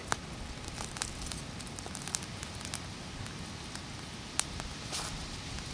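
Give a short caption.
A small kindling fire of dry sticks and shavings crackling lightly as it catches, with dry sticks rustling and snapping as they are handled and laid on it.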